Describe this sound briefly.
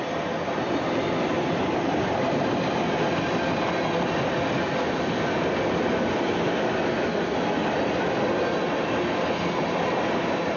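Freight train cars (covered hoppers, pallet-loaded flatcars, tank cars) rolling past close by, with the steady loud noise of steel wheels on the rails.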